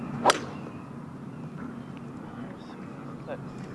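A three wood striking a golf ball off the fairway: one sharp crack about half a second in, over steady background noise.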